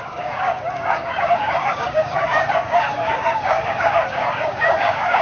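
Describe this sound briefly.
A pack of leashed hunting dogs barking, yelping and yowling together in a dense, unbroken chorus.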